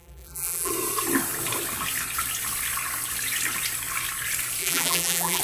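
Water running from a tap, starting just under half a second in and then running steadily.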